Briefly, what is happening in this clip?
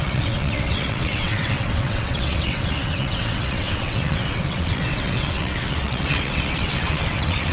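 Many birds chirping and twittering over a steady low outdoor rumble.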